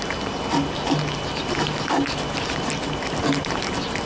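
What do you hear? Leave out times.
Two cats eating boiled carp off a plate close to the microphone: wet licking, chewing and smacking with many short clicks.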